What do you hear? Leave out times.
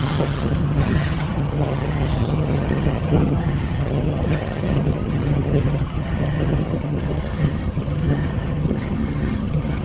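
Wind buffeting the microphone of a camera on a moving bicycle: a loud, uneven low rumble that rises and falls in gusts.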